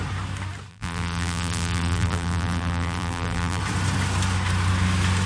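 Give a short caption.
Engines of rice harvest machinery, Kubota combine harvesters and tracked rice carriers, running steadily.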